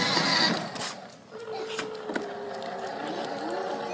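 Electric ride-on toy car driving over stone pavers, its small motor giving a steady whine that sets in about one and a half seconds in.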